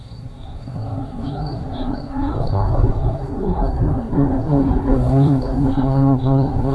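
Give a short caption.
Honeybees buzzing at the entrance of a wooden beehive.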